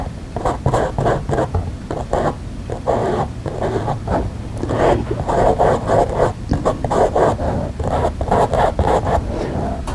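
A small paintbrush faintly brushing and dabbing paint onto a mural's surface, in quick, irregular short strokes.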